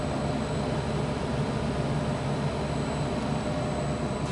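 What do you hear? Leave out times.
Large rotating machine running at a steady speed during its timed cycle: a constant low hum with a thin steady whine above it, unchanging throughout.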